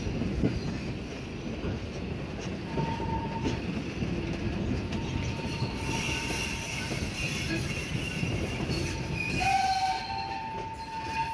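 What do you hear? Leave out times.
Train rolling slowly through a station yard over switches, wheels rumbling on the rails with several drawn-out wheel squeals at different pitches.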